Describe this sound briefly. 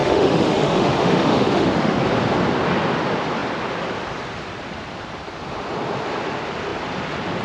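Small waves breaking on the beach.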